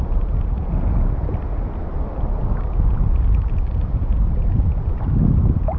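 Steady low rumble of wind buffeting the microphone over shallow sea water, with a short rising squeak about five and a half seconds in.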